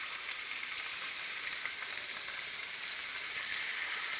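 Spring King salmon fillets sizzling steadily in hot oil in a frying pan as they sear.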